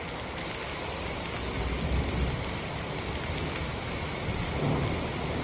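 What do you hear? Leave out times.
Steady rain falling on a wet concrete slab, an even hiss throughout.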